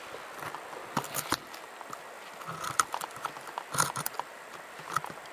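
Handling noise on a camcorder: irregular clicks and knocks as it is moved and set down, the loudest about three and a half seconds in.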